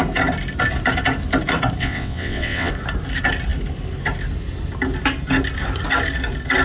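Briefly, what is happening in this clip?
Flexible coiled-metal gooseneck arm being twisted into its metal mounting block and bent into place: an irregular run of small metallic clicks and creaks.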